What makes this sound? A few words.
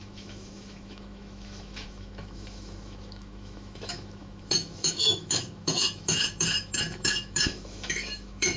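cutlery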